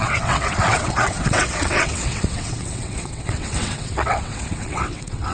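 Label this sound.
dog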